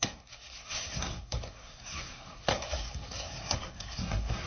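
Peel-and-stick vinyl plank being bent and snapped along a utility-knife score line: a few sharp cracks, the loudest about a quarter second in and again past halfway, amid rustling and handling of the plank.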